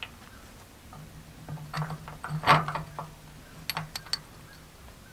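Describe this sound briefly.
Scattered light metallic clicks and clinks of hand tools working bolts on a grain drill's frame.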